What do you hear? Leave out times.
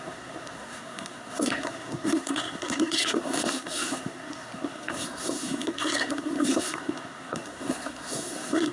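Cleaning rod with a cloth patch pushed in and out of a Smith & Wesson 360 revolver's cylinder chambers: irregular scraping, rubbing and light clicks of the rod against the metal.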